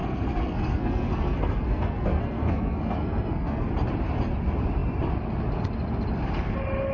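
Budd R32 subway train running along an elevated steel track: a steady, loud rumble and rattle of wheels on rail. A steady whine joins near the end.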